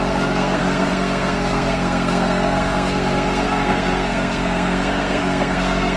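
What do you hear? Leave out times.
A boat-mounted generator running steadily, a continuous even engine hum.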